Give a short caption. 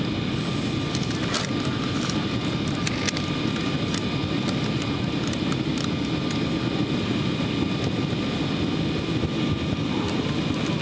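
Steady cabin roar inside a Boeing 777-200 airliner on final approach, touchdown and landing roll, with a faint steady whine.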